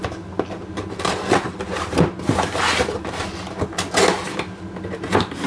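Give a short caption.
A small knife slitting the packing tape on a cardboard shipping box, with short hissing scrapes as the blade runs along the seams and scattered clicks and taps of the blade and hands on the cardboard.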